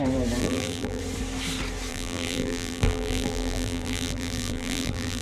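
A huge iron temple gong being rubbed by hand at its centre in even strokes, about two to three a second, drawing a steady low humming tone from the metal.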